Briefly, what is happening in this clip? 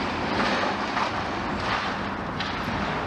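High-reach demolition excavator's diesel engine running under hydraulic load, its pitch shifting as the boom and crusher jaw work, over the crunching and clatter of brick and masonry being broken from the wall.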